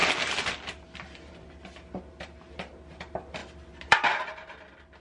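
A plastic carrier bag rustles as packaged ingredients are pulled out of it. Scattered light clicks and knocks follow as packages are set on a countertop. The loudest is a sharp knock about four seconds in, followed by more rustling.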